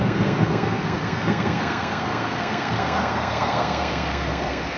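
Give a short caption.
Aerial firework shells bursting.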